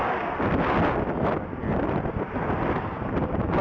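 Wind buffeting a body-worn camera's microphone: a loud, steady rushing noise.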